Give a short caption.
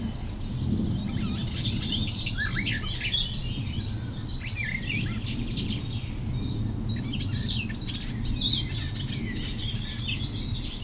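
Songbirds chirping and singing, many short high calls and trills overlapping throughout, over a steady low background hum.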